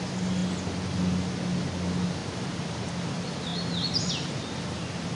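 Steady rush of a forest creek's running water. About three and a half seconds in, a songbird gives one short call: a few quick high notes, then a higher note that slurs down. A faint low hum runs underneath.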